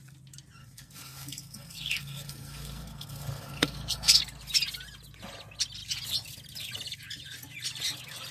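Budgerigars chirping and squeaking, short high calls scattered throughout, with a few sharp clicks and knocks from a clay-pot nest being handled.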